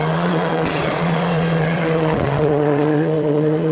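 Citroën C3 rally car's turbocharged four-cylinder engine running hard at full throttle, its note held steady and dipping briefly twice, about a second in and again about two and a half seconds in, as the car comes through a tight bend.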